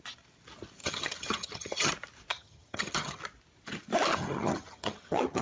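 Zipper on a Maxpedition Falcon II backpack's main compartment being pulled along in several short rasps, with the rustle and knocks of gear, including a metal water bottle, being stuffed back inside.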